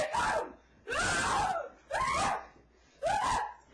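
Loud, repeated screaming, one short cry about every second, each rising then falling in pitch and overloading the webcam's microphone.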